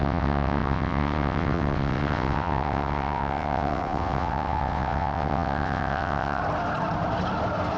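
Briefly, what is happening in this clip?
A pack of Ford Crown Victoria dirt-track race cars at racing speed, several 4.6-litre V8 engines running at once, loud and continuous. Engine pitch rises and falls over and over as the cars come past and go through the turns.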